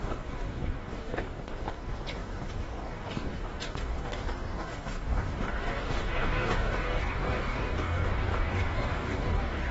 Bulevardul geberal Gheorghe Magheru, walking to Calea Victoriei